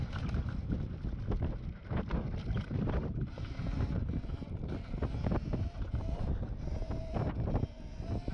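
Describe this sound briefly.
Strong wind buffeting the microphone while an Apollo RFN electric dirt bike is ridden.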